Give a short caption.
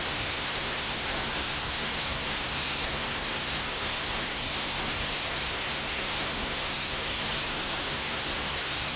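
Loud, steady rush of airflow over an outside-mounted camera's microphone on a single-engine light aircraft in flight, a hiss with no breaks.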